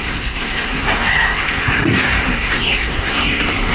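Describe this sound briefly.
Pigs moving about a concrete pen.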